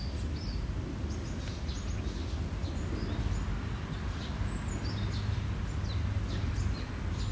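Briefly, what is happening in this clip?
Small birds chirping on and off, in short high notes scattered throughout, over a steady low background rumble.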